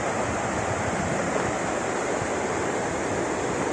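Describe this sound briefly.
Mountain stream rushing over rocks, a steady rushing noise.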